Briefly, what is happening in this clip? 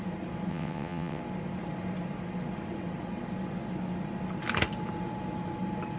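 A few clatters as the air fryer basket is loaded and shut.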